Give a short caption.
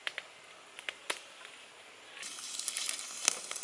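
Wood fire crackling and popping under a cooking pot.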